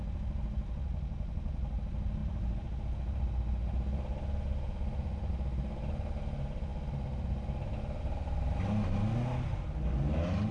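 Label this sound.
car engine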